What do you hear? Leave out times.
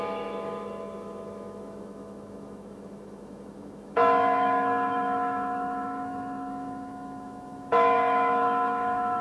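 Clock-tower bells chiming a short descending tune.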